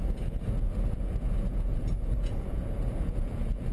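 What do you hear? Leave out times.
Inside the cab of a 2006 Ford F-150 driving along a dirt road: a steady, loud low rumble of engine and tyres, with a few faint clicks or rattles.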